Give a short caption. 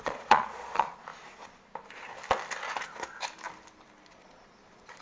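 Plastic bubble-wrap packaging crinkling and rustling as it is handled and cut open with side cutters, with scattered sharp clicks and snips.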